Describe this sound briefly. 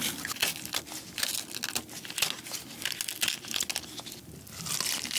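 Large cooked black tiger shrimp being peeled by gloved hands: the shell cracking and crackling in many quick sharp snaps, with short tearing scrapes as shell pulls away from the meat.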